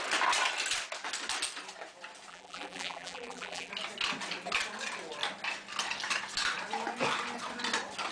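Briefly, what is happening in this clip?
Dogs eating ice cubes off a tile floor: dense, irregular crunching and clicking of ice and claws on tile.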